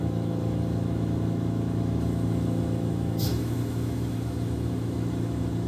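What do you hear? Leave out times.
Steady hum of a home oxygen concentrator's compressor running. About half a dozen sharp clicks and taps are scattered through it.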